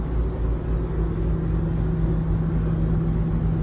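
Steady low machine hum and rumble inside the motorhome, with a constant underlying tone.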